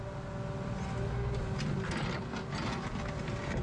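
Mini excavator's diesel engine running steadily under hydraulic load, with scraping and crunching from the bucket prying up a saw-cut concrete slab, strongest twice near the middle.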